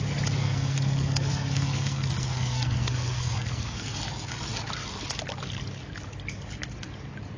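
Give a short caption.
Lake water sloshing and trickling among shallow shoreline rocks, with scattered small splashes.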